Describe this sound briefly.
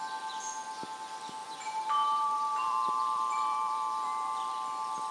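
Tubular wind chime ringing.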